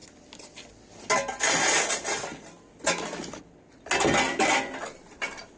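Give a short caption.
Demolition rubble and broken tile pieces clattering and scraping on a bare concrete floor as the debris is handled, in irregular bursts with two longer scrapes.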